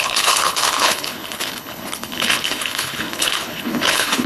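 A sweet's wrapper being crinkled in the fingers, a crackly rustle that is densest in the first second and comes back in short spells.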